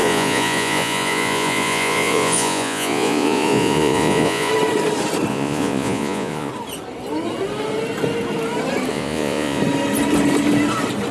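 Electric rickshaw's motor whining, its pitch rising and falling three times as it speeds up and slows down in a narrow lane, with road rattle underneath.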